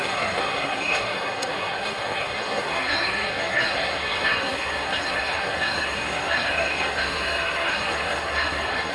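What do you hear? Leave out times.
Freight train rolling past: steel wheels squealing against the rails, with repeated clicks over rail joints.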